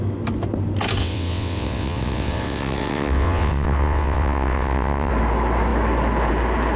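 Road and tyre noise inside a moving 2015 Nissan Leaf, an electric car with no engine note, running on summer tyres. A few light clicks come near the start, and the low rumble grows heavier about three and a half seconds in.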